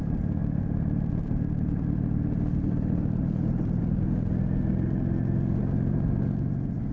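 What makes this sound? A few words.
motorcycle engine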